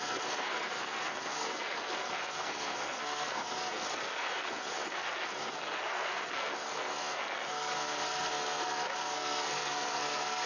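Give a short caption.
Outboard motor of an inflatable fishing boat running steadily under way.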